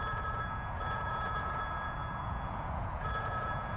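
Telephone ringing in a double-ring pattern: two short rings, a pause, then two more, over a low background rumble.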